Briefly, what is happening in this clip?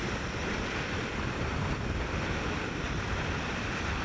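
Steady rushing wind noise on the microphone of a camera mounted outside a snorkel-equipped 4x4 driving fast over flat ground, with the vehicle's running and tyre noise beneath.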